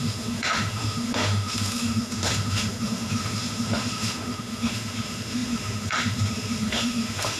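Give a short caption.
Spatula scraping and knocking against a wok as pork, chillies and ginger are stir-fried in a little sizzling oil.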